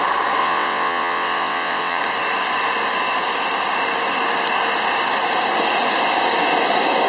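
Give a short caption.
Rail-mounted track maintenance machines rolling past close by in a line, their diesel engines running and wheels rolling on the rails: a loud, steady mechanical noise.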